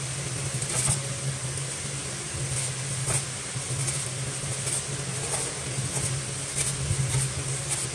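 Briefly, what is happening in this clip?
Cleaver chopping raw pork belly on a wooden cutting board.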